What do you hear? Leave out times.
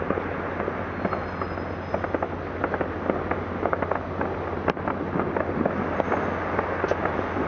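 Fireworks display: a dense, continuous crackle and popping of many shells bursting, with sharper cracks scattered throughout. A steady low hum runs underneath.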